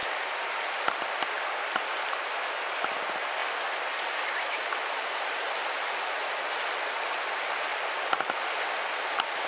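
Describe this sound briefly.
Steady rush of a stream's current running over shallow riffles, with a few scattered light clicks.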